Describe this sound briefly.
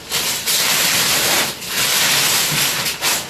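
Paraglider canopy fabric rustling as it is handled and smoothed out by hand, in irregular swishes that come and go.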